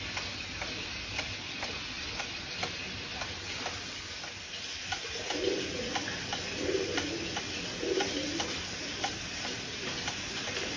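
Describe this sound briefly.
Antique wooden-plate cuckoo clock, about 170 years old, ticking steadily.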